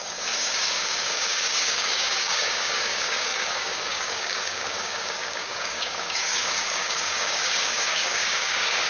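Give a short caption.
Batter-dipped banana slices deep-frying in hot oil in a kadai.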